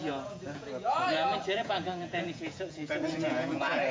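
Men's voices talking and calling out, over a steady high-pitched hiss.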